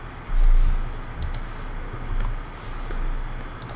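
A few scattered clicks of computer keys, such as the Enter key sending a typed terminal command, with a dull low thump about half a second in.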